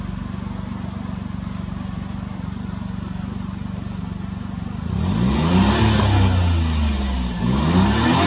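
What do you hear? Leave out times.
Suzuki Cappuccino's K6A turbocharged three-cylinder engine, fitted with an aftermarket muffler, idling steadily at about 1,000 rpm while stationary.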